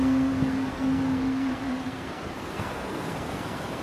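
Surf washing up a sandy beach, a steady rush of water, with a single low note held over it for the first two seconds or so before it fades away.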